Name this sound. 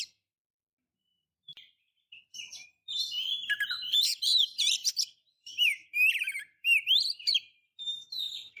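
magpie-robin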